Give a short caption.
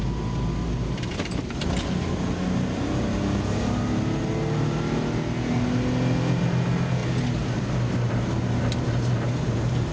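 Car engine and tyre noise heard from inside the cabin while driving, the engine note rising and falling several times as the car speeds up and slows.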